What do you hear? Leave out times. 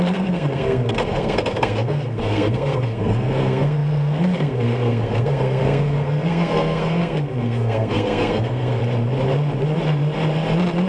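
Off-road rally buggy's engine heard from inside the cockpit.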